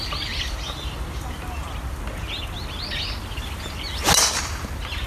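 A driver strikes a golf ball off the tee: one sharp crack about four seconds in. Birds chirp faintly in the background.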